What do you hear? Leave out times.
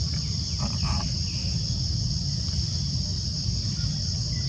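Steady, high-pitched insect chorus over a low, even background hum, with a few faint chirps and light clicks now and then.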